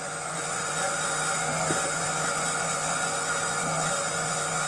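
Electrically driven model helicopter rotor head, with its main rotor and geared tip rotors spinning: a steady whine over a low hum. The low hum stops at the very end and the whine starts to fade.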